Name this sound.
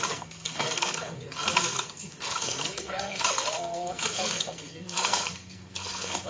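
chain hoist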